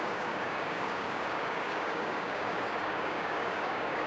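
Steady rushing noise at an even, fairly loud level, with no speech and no distinct strikes or tones.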